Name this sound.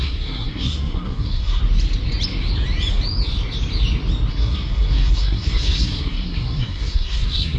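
birds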